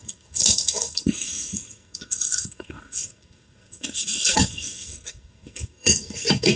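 Metal knife and fork scraping and clinking on a plate as a puff-pastry pork roll is cut, in several short bursts, mixed with crunchy chewing of the flaky pastry.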